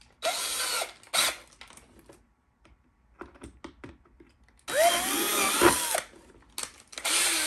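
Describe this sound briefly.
Cordless drill boring a 4 mm hole through the thin plastic wall of a storage container in several short trigger bursts.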